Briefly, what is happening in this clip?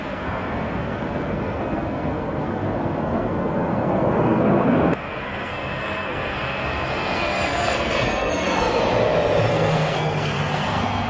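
Business jet turbofan engines: a steady rush with a thin whine from jets landing and taxiing.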